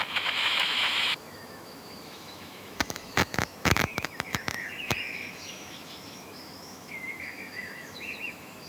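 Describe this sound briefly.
Outdoor background with birds chirping on and off throughout.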